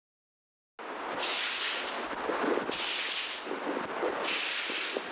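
Broom sweeping snow on a pavement: about three swishing strokes, roughly a second and a half apart, over a steady outdoor rumble. The sound cuts in abruptly about a second in.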